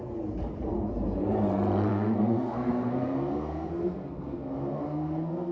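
Rally car engine accelerating hard through the gears, its pitch climbing, falling back at each shift and climbing again. The sound cuts off abruptly about five and a half seconds in.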